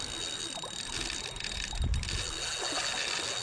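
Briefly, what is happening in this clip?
Spinning reel's drag clicking steadily as a hooked black drum runs and pulls line off, over steady wind and water noise.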